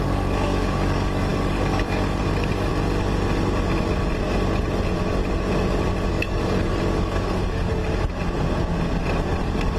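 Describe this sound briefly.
Polaris RZR side-by-side engine running steadily as it drives along, heard from inside the open cab with road and wind noise.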